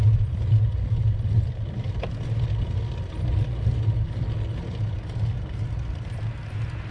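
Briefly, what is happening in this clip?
Road noise from a bicycle-mounted camera: a steady, gusting low rumble of wind on the microphone.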